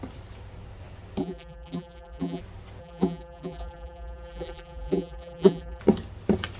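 Tarot cards being picked up from a tabletop and stacked by hand: a run of light, irregular taps and slides, with sharper taps coming more often in the second half.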